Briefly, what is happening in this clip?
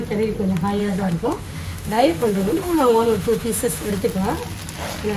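Fried flat noodles (pan mee) with prawns and bean sprouts sizzling in a nonstick wok as a spatula tosses and stirs them. A voice carries on over the frying, at times louder than it.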